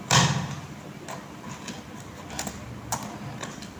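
Pliers clicking against small metal fittings on a plastic wire basket: one sharp click near the start, then a few faint clicks.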